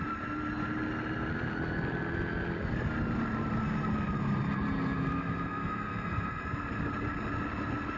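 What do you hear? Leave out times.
Race truck's engine heard from inside the cab at racing speed.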